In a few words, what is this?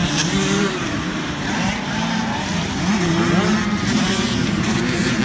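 dirt bike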